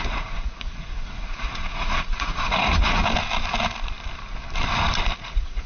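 Baitcasting rod and reel being worked through a cast and retrieve: bursts of scraping and whirring, the loudest about two and a half seconds in and a shorter one about four and a half seconds in.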